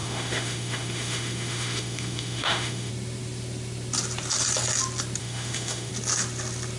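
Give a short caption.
Hands handling a fabric wallet and its metal chain strap: intermittent rustling and scraping.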